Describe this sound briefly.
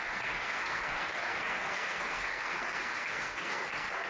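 Audience applauding.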